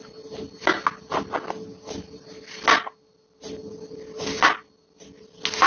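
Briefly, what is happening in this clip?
A restored antique butcher's knife slicing an apple on a tabletop.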